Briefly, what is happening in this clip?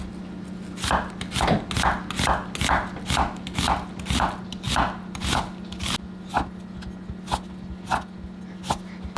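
Chef's knife slicing onion and carrot on a wooden cutting board.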